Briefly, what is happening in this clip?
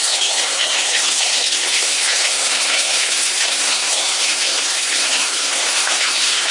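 Running water splashing steadily into stone-lined pools and channels, a continuous even rush.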